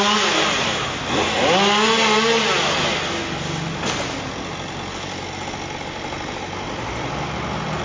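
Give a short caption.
Husqvarna two-stroke chainsaw revved in short bursts, its pitch rising and falling with each.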